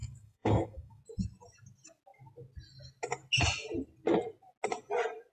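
A handful of separate short clicks and light knocks, spread unevenly over several seconds, with a small cluster a little past the middle.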